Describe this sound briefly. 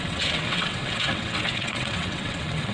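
Hot oil sizzling steadily around a Maggi-noodle-coated vegetable manchurian ball deep-frying in a kadhai, with scattered crackles and pops.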